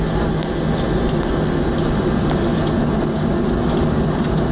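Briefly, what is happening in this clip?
Jet airliner's engines running at low taxi power, heard inside the passenger cabin as a steady droning hum over cabin air rush.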